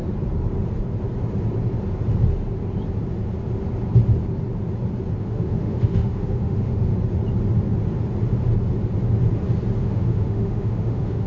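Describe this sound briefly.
Steady low rumble of a car driving on the road, heard from inside the cabin, with a few short knocks scattered through it.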